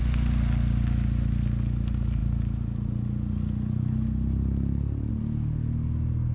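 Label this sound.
motorcycle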